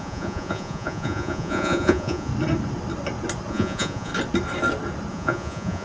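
Irregular light metallic clicks and taps, some with a brief ring, as a long steel through-bolt is fed through the end bell into the housing of a small electric motor being reassembled. The clicks stop about five and a half seconds in.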